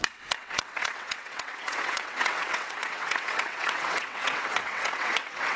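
Audience applauding: a few scattered claps at first, quickly swelling into dense, steady applause.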